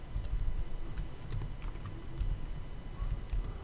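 Typing on a computer keyboard: a few light, scattered keystrokes.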